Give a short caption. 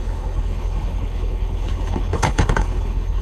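SUV rear seat back being released and folded forward.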